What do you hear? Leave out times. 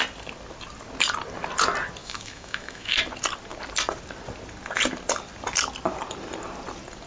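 Close-up mouth sounds of a person eating spicy bone marrow: wet smacks and sharp clicks at an irregular pace as she sucks the marrow from the bone and chews.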